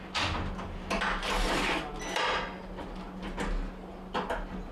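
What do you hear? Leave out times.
A cordless drill-driver runs in short bursts, fastening a gas range's burner base to the cooktop, with irregular clicks and knocks of the tool and metal burner parts.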